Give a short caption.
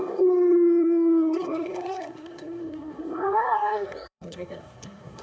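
Several wolfdogs (wolf–dog hybrids) howling together in a chorus: long, overlapping calls that rise and fall in pitch.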